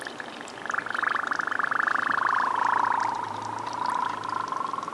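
Air bubbling out through the small holes of a hollow plastic hatching toy egg held under water. It makes a rapid, pulsing gurgle that starts about a second in and runs on, its pitch dropping partway and then levelling off.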